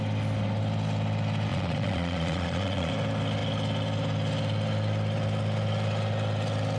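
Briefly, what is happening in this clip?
Antique farm tractor engine running steady and loud under load while pulling a weight sled.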